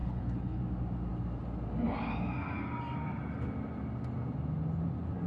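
Steady engine drone and road noise of a moving tour coach, heard from inside the passenger cabin. About one and a half seconds in there is a short, higher-pitched sound over the drone.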